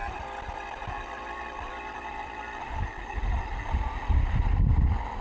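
Fieldpiece vacuum pump running steadily with its gas ballast still open, pulling a rough vacuum on a refrigerant recovery tank that is drawing down rapidly. Low thuds and rumble come in over the hum in the second half, loudest about four and a half seconds in.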